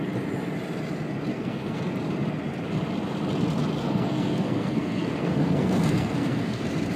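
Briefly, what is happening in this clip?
Steady rumble of a moving car heard from inside the cabin: engine and tyres on the road at cruising speed.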